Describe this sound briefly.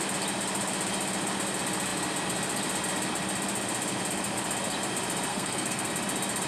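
An engine running steadily: a constant hum with a high hiss over it, unchanging throughout.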